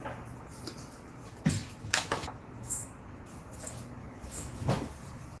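A metal spoon knocking and clinking against a stainless steel mixing bowl as seasonings are spooned in: a handful of short, sharp knocks, the loudest about two seconds in.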